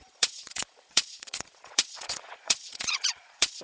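Gunfire: a rapid run of sharp cracks, about a dozen in four seconds, with quiet between them.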